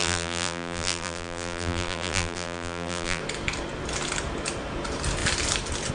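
Aluminium foil crinkling and crackling in many small irregular crackles as hands pull it away from the sides of a baked brownie.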